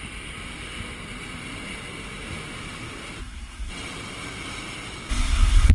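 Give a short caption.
Large jet aircraft passing low overhead.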